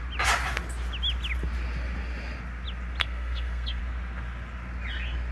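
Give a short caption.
Newly hatched Pekin ducklings giving scattered soft peeps, each a short high note sliding down in pitch.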